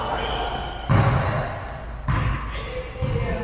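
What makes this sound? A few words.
badminton rally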